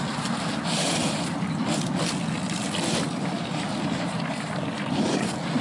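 Calves nosing at an orange in the grass: breathy snuffling, with one louder rush of breath about a second in, and a few light knocks and rustles.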